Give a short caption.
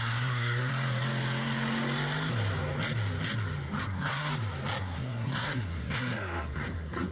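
King Sling monster truck's 1,500-horsepower engine running hard with the throttle.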